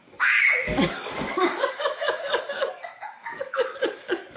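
A person suddenly bursting into loud laughter about half a second in, then laughing on in quick, repeated pulses.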